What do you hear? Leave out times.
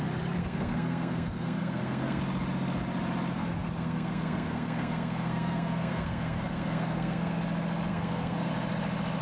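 Kenworth's 14-litre V12 Detroit two-stroke diesel running steadily under load.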